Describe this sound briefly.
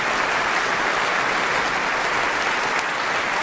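Concert hall audience applauding steadily.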